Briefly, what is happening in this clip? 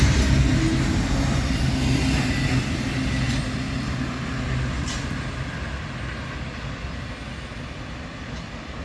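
Double-stack intermodal well cars of a freight train rolling past, with a steady rumble of wheels on rail and an odd clack.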